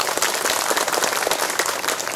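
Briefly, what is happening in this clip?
Audience applause.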